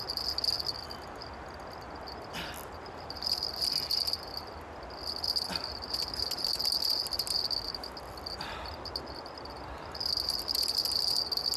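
Crickets trilling in a steady high chirr that comes in stretches of a few seconds with short breaks between them, with a few soft knocks underneath.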